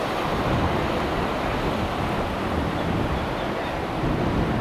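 Wind buffeting the microphone over the steady rush of surf and waves in an ocean inlet.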